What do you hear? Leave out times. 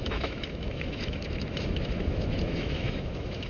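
Mountain bike riding down a dirt single-track trail, close to the bike.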